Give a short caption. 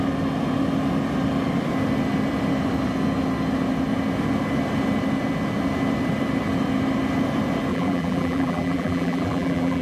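Diesel engine of a 2007 Peterbilt 340 crane truck running steadily and driving the crane's hydraulics as the winch lowers the hook.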